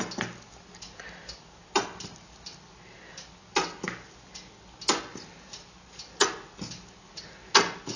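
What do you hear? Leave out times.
Plastic squeeze bottle of acrylic paint being squeezed out over a canvas.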